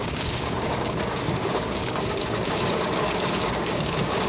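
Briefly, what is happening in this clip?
Heavy rain drumming on a car's roof and windshield, heard from inside the cabin as a dense, steady patter that grows slightly louder.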